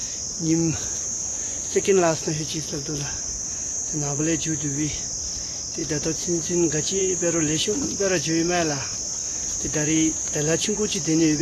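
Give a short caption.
Insects droning in a forest: one unbroken high-pitched chorus, with a man talking over it.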